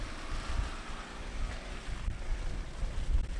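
Off-road SUV's engine pulling under load as it climbs a muddy slope, a deep steady rumble that swells in at the start.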